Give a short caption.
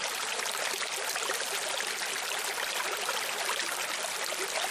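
Running water rushing steadily, an even hiss with no separate splashes or drops.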